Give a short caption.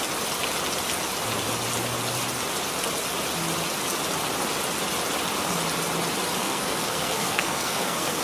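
Steady rain falling, an even hiss without breaks or changes.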